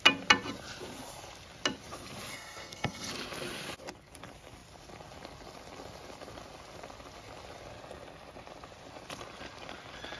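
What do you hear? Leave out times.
Scrambled egg and dried-chili mixture frying in a non-stick wok, with a steady sizzle.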